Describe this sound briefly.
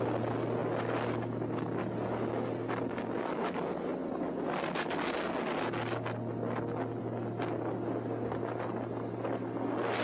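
Strong gale wind buffeting the microphone over storm waves breaking against a sea wall, with several louder surges. A steady low hum runs underneath.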